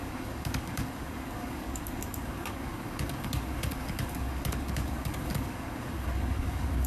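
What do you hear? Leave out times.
Typing on a computer keyboard: irregular key clicks in short runs, with pauses between them.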